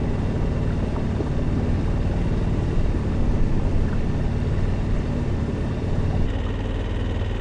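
Dinghy outboard motor running steadily, with its low engine hum changing and evening out about two-thirds of the way through.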